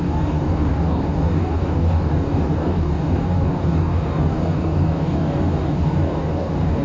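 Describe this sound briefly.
Steady, loud cabin noise inside a Boeing 737-800 jet airliner: engine and airflow noise.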